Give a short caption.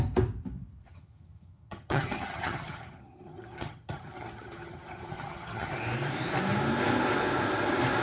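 A few knocks as the Vitamix blender jar and lid are handled.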